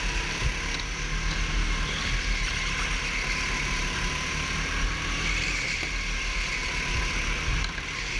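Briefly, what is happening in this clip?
Racing kart engine heard from onboard at full race pace, its revs rising and falling over and over as it brakes and accelerates, over a heavy low rumble.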